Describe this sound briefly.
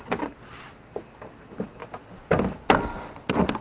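Plastic trim removal tool prying at the edge of a Nissan Altima tail light assembly: scattered plastic clicks, taps and scrapes.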